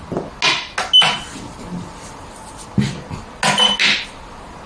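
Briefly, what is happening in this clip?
Xiangqi pieces clacked down onto the board, in two quick groups of sharp clicks.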